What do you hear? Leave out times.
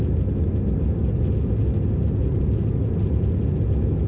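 Aircraft engines and airflow during takeoff.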